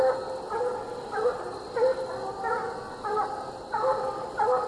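Treeing walker coonhounds barking in a steady rhythm, about two barks a second, with each bark short and bending in pitch.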